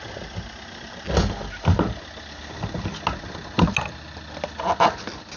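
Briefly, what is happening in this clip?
Irregular plastic clicks, knocks and rustling as a Honda Civic's fuel pump and filter module is worked by hand down into the fuel tank opening.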